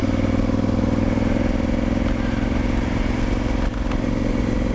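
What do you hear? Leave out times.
Honda Varadero XL1000's V-twin engine running on the road. The note eases down early on, holds steady.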